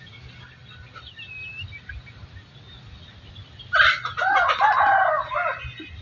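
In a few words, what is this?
rooster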